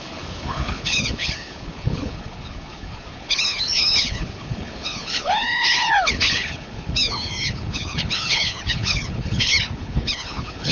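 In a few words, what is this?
gull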